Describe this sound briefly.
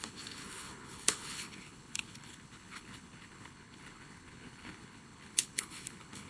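Mostly quiet.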